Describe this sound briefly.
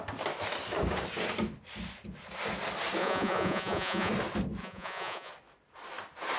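Cloth curtain rustling and rubbing close to the microphone as the camera pushes through it.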